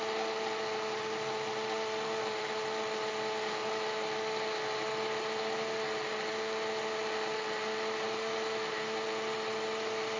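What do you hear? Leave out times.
Electric blender running steadily, its motor holding one even pitch throughout as it purées pineapple with cucumber juice and water.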